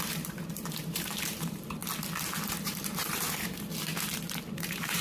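Small plastic bags of diamond-painting drills crinkling as they are handled and sorted, with a sharper click about five seconds in, over a steady low hum.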